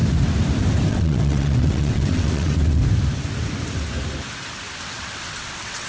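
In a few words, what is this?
thunder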